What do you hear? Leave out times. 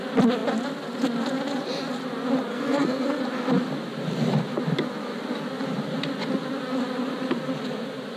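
Honey bees buzzing around an open hive, a steady hum.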